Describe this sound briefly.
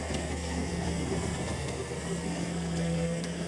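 Kubota rice combine harvester's diesel engine running steadily under load as the machine cuts and threshes rice, a constant low hum under a rushing mechanical noise.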